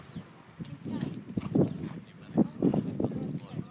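Hoofbeats of a ridden horse moving round a jumping course: a run of dull, irregular thuds that grows louder from about a second in.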